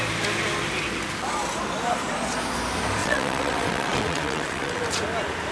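Steady road traffic rumble with a vehicle engine running nearby, and faint distant voices.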